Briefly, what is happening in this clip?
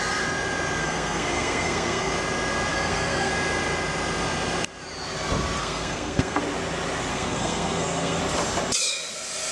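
Mazak VTC-16B CNC vertical machining center running, a steady mechanical whine and hum with a few held tones. The sound drops away sharply and starts up again several times.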